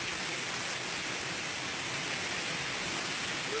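A waterfall pouring close by: a loud, steady, even rush of falling water.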